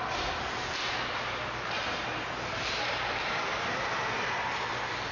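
Steady din of an ice hockey rink during play: spectators' voices mixed with the noise of skates and sticks on the ice.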